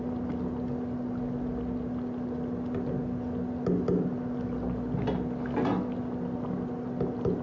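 A steel ladle stirring chunks of chicken in a pot of thick korma gravy, clinking against the pot a couple of times midway and several times near the end, over a steady low hum.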